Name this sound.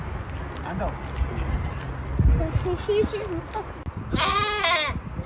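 sheep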